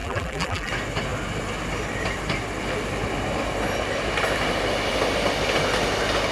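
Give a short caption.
Class 150 diesel multiple unit running over pointwork, its wheels clicking over the rail joints over a steady diesel hum.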